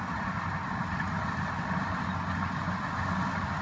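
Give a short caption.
Caterpillar D6H LGP crawler dozer's turbocharged six-cylinder diesel running while it works, growing steadily louder as the machine approaches.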